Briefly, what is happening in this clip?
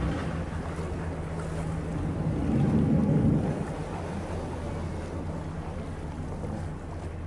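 A boat's engine running steadily, with water noise and wind on the microphone.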